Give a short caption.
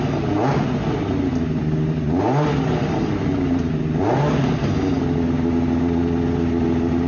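1986 Suzuki GSX-R750's oil-cooled inline four with a Yoshimura exhaust, running loud at idle and blipped again and again.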